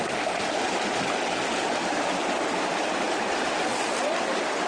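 Creek water flowing steadily, an even rush of moving water, with a couple of faint clicks about half a second in.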